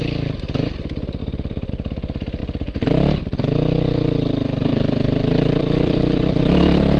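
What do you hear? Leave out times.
Dirt bike engine up close, revving in short bursts and easing off between them as the bike is ridden slowly over rough ground.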